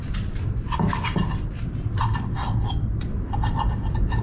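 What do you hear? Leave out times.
Fork and knife clinking and scraping against a plate while cutting a waffle.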